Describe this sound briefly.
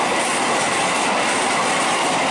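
Freight train passing close by over a railway turnout.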